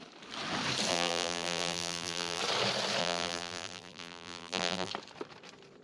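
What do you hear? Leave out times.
Drainage gravel poured from a bag over a perforated drain pipe.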